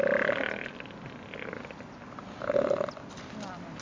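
Southern elephant seals calling: two short, pulsing calls, the first lasting under a second right at the start and a shorter one a little under three seconds in.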